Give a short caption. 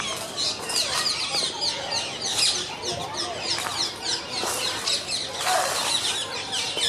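Many birds chirping and calling in a dense, continuous chatter among trees.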